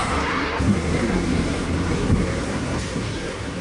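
A quick rising whistle at the very start, then the steady noise of a car running.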